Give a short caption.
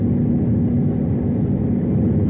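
Steady, loud engine drone and rushing air inside the cabin of an Airbus A319 climbing out through cloud, with a constant low hum.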